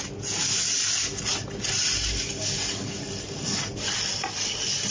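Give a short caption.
An RGB LED strip and its plastic reel being handled and unwound by hand.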